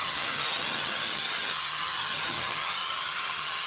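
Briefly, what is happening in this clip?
Electric angle grinder running, its disc grinding rust off an old steel blade: a steady high motor whine over a rasping grinding hiss.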